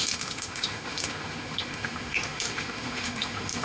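Bread pakora deep-frying in hot mustard oil in a kadai: a steady sizzle with scattered pops and crackles.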